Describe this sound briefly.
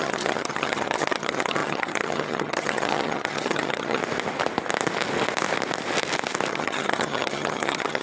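Many fireworks and firecrackers going off at once across a city: a continuous, dense crackle of pops and bangs with no pause.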